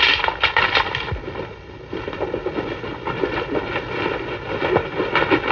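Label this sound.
horse hooves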